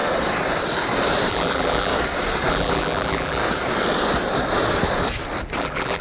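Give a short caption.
A fallen skier's body and skis sliding fast down a steep, hard-packed slope: a continuous loud scraping hiss of snow.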